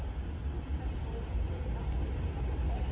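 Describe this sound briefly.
Rumble of a Class 156 Sprinter diesel multiple unit drawing nearer, its underfloor diesel engines growing steadily louder.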